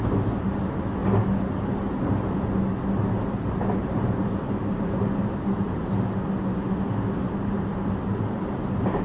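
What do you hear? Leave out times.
Interior running sound of a JR West 321 series electric train (Toshiba IGBT-inverter cars) travelling at a steady speed: a continuous rumble with a steady low hum. A few sharp clicks come from the track now and then.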